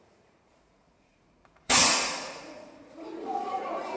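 A single target rifle shot about two seconds in: one sharp, loud crack whose echo fades over about a second. Children's voices then rise in reaction.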